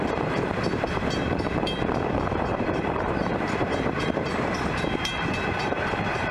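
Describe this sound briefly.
A coal train's hopper wagons rolling past: a steady, loud rumble of steel wheels on rail, with occasional clicks as the wheels cross the rail joints.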